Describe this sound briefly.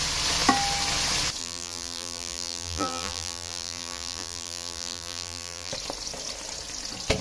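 Fish pieces sizzling as they fry in hot oil in an aluminium karai, with a metal spatula scraping and clicking against the pan as the pieces are turned and lifted out.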